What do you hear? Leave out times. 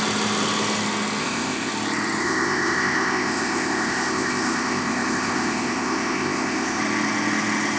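Reliant Kitten's four-cylinder engine idling steadily, running for the first time in years after a new battery and fuel pumped round.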